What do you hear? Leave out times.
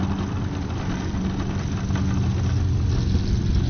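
Electric mobility scooter running along an asphalt road.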